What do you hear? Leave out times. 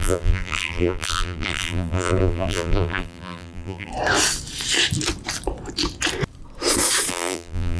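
Close-miked mouth sounds of people eating raw salmon and rice: wet chewing and smacking made of many short, irregular clicks.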